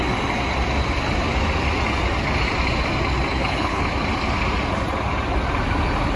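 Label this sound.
bus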